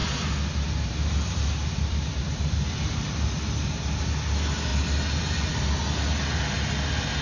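Steady low machine hum with an even hiss over it, typical of shop machinery running continuously, such as a welding machine's fan or ventilation.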